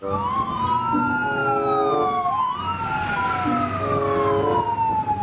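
Fire engine siren wailing in slow rising and falling sweeps, with a second siren overlapping it and a low rumble underneath.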